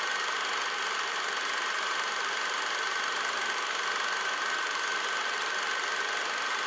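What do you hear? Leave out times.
Steady mechanical whir of an 8mm film projector running, with a constant high-pitched whine through it.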